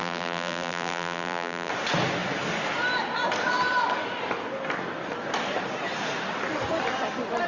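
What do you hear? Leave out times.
Ice hockey rink during play: spectators' voices and calls from the stands over the scrape of skates and the clatter of sticks and puck against the boards.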